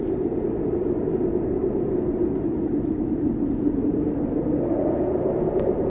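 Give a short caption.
Dark ambient soundtrack of a low, steady rumbling drone, with a few faint clicks.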